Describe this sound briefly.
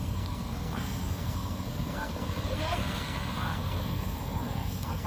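Rice combine harvesters' diesel engines running steadily as they cut, a low even drone.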